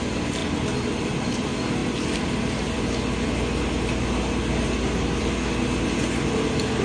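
Steady machine hum and hiss of room background noise, with a few faint soft clicks.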